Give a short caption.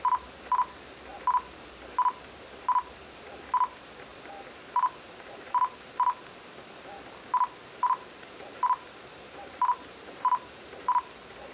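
Nikon Z mirrorless camera's focus-confirmation beep.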